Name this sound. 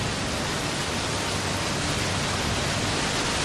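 rain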